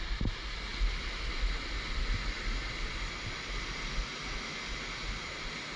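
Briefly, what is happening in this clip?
Waterfall rushing steadily, with scattered sharp clinks and knocks of via ferrata carabiners sliding along and catching on the steel safety cable.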